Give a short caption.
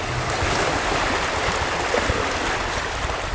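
Wind gusting across the microphone and choppy lake water washing against a rocky shore.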